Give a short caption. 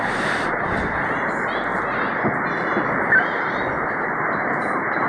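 Shortwave receiver static from an RTL-SDR clone dongle in upper-sideband mode, tuned across the 40-metre amateur band: a steady hiss cut off above the sideband's audio width, with a couple of brief faint whistles as it passes signals.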